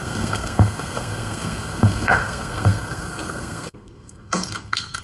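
A utensil stirring vegetables in a creamy sauce in a frying pan, with a few light clicks and taps against the pan over a soft steady hiss. The hiss cuts off suddenly about four seconds in, and two more clicks follow.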